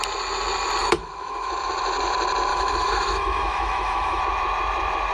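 1960s Swiss Lesto Scintilla lathe running with a steady whine, its tool cutting a high-tensile aluminium bar. A sharp click comes about a second in, the sound dips for a moment, and partway through the highest whine drops out.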